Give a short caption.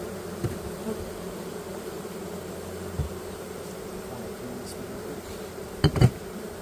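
Honeybees buzzing steadily around an open hive as its frames are inspected.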